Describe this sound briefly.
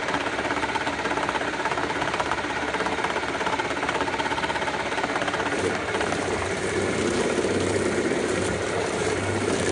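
Chicken plucking machine running, its spinning rubber fingers beating the feathers off a freshly scalded chicken.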